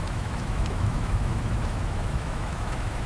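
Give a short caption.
Steady rain falling on a surface, an even hiss with scattered individual drop ticks and a low rumble underneath.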